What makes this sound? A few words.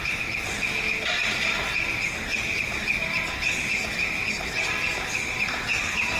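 jump rope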